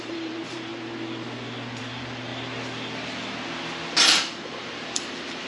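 Steady hum of a shop fan running, with a brief clatter about four seconds in and a faint click just after.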